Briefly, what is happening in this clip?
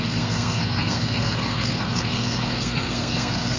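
A steady low motor hum over a light wash of moving water.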